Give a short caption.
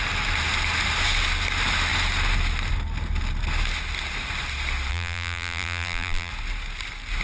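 Jeep Wrangler driving through snow: a steady rushing hiss of wind and snow spray on the outside-mounted camera over a low engine and tyre rumble, with a few faint ticks.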